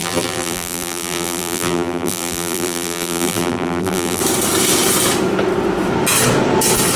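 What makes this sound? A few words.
welder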